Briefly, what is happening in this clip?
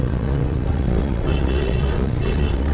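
Road traffic heard from a moving scooter, with a steady low rumble of wind and engines. Vehicle horns honk over it.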